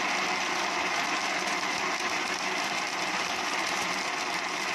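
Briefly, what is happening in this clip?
Countertop blender grinding falsa berries with mint leaves and water: two short pulses.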